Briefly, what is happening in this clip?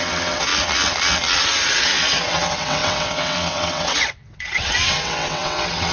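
DCK KRH20V-26 brushless SDS rotary hammer chiselling into a block of concrete.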